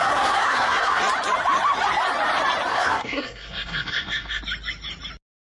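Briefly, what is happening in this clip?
People laughing.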